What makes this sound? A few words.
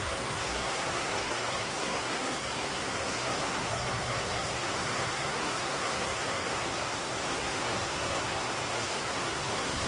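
rain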